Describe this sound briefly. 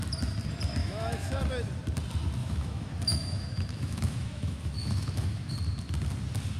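Several basketballs being dribbled at once on a sports-hall floor, a steady, overlapping patter of bounces. Voices come and go in the background.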